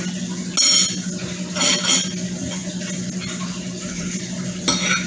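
Metal fork clinking against dishes while eating: a sharp ringing clink about a second in, two lighter ones at about two seconds, and another near the end.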